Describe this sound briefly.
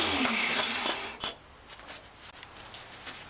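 Handheld electric power tool working on steel in three runs.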